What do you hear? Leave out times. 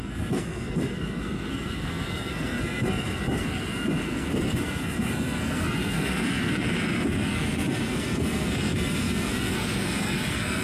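Koleje Mazowieckie electric multiple unit rolling past along the platform.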